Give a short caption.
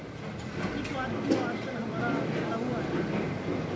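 A man speaking in Hindi, answering an interview question into a handheld microphone, over a steady low background hum.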